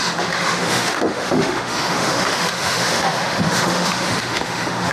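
Youth ice hockey play: skate blades scraping across the ice and sticks clacking, with several sharp knocks of stick on puck, over a steady hiss and a low hum.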